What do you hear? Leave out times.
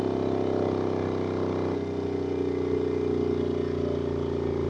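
Subwoofer playing a low test sine tone from a rebuilt Soundstream Class D monoblock car amplifier, its cone making long excursions.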